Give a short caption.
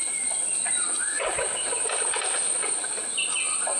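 Forest birds calling in short chirps and clucks over a steady high insect buzz.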